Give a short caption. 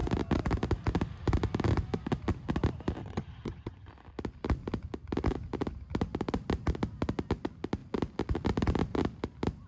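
Fireworks finale barrage.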